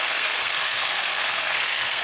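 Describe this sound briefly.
Chicken curry frying in ghee in an open pan, with a steady crackling sizzle and bubbling as the masala is reduced.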